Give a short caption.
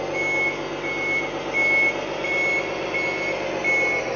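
MAN F2000 RC truck's multifunction sound unit playing a diesel-truck engine sound with a regular reversing beeper.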